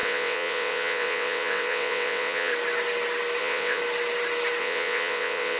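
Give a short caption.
A machine running steadily: an even whir with a constant whining tone in it.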